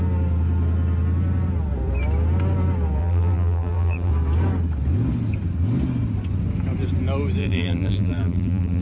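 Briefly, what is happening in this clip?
Rat rod's engine running at low road speed with a low note, the revs rising and falling several times as it is driven slowly.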